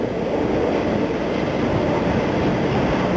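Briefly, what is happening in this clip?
White refrigerated boxcars of a freight train rolling past: a steady, continuous noise of steel wheels on the rails.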